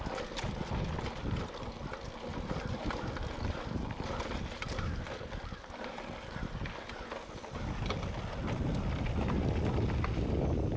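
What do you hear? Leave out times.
Mountain bike rolling over dirt singletrack, with tyre noise and sharp rattles and clicks from the bike over rough ground, under wind buffeting the action camera's microphone.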